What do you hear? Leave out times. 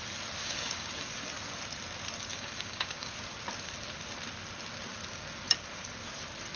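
Kimchi pancake batter frying in plenty of hot salad oil in a nonstick frying pan, with a steady sizzle like tempura.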